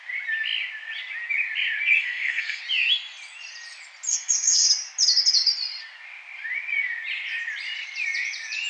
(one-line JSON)
{"title": "St Barnabas Rd, Cambridge, UK - Dawn chorus circa June 1998", "date": "1998-06-01 04:30:00", "description": "Dawn chorus, garden of 9 St Barnabas Rd, circa June 1998. Recorded with Sony Pro Walkman and ECM-929LT stereo mic.", "latitude": "52.20", "longitude": "0.14", "altitude": "20", "timezone": "Europe/London"}